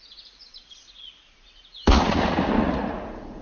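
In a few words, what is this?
boom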